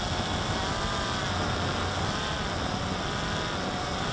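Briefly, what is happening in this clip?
DJI Phantom 2 quadcopter's motors and propellers whining close to the on-board microphone, the pitch gliding up and down as the throttle changes.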